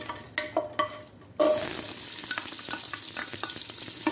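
A wooden spoon scraping and knocking whole spices around in hot oil in a metal pressure cooker. About one and a half seconds in, a sudden loud burst of sizzling as sliced onions go into the hot oil. The sizzling then carries on steadily while the spoon keeps stirring.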